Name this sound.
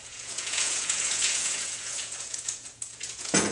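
trail mix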